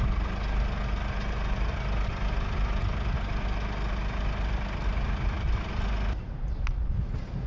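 Heavy lorry's diesel engine idling steadily close by, with a hiss over it that cuts off abruptly near the end.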